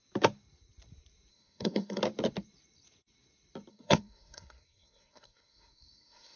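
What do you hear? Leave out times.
A series of sharp knocks and clatters.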